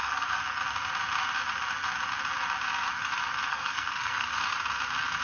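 Small DC gear motor driving a hobby conveyor belt, running steadily with an even mechanical rattle.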